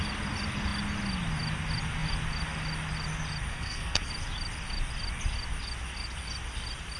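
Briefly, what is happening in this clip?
Insects chirping in a steady, evenly repeating high pulse over quiet rural air.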